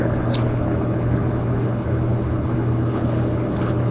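Electric fan running with a steady hum.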